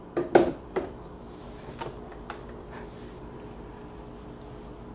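Metal clunks and clicks as a bottomless portafilter is fitted and twisted into the group head of a Breville Barista Express, the loudest a little under half a second in, followed by a few lighter knocks, over a faint steady hum.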